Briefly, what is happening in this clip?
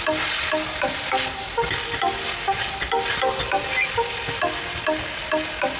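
Chicken pieces sizzling in a stainless steel saucepan while being stirred with a spatula.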